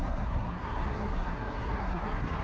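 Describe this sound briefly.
Wind buffeting the microphone of a camera on a moving bicycle.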